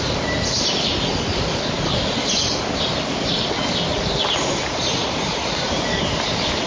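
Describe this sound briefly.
Small birds chirping: many short, high chirps repeating throughout, faint, over a steady low background noise.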